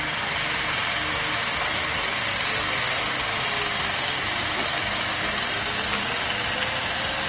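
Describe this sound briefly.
An engine runs steadily throughout.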